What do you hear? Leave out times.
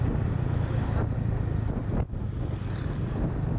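Motorcycle engine running on the move, its steady low note under wind rushing over the microphone.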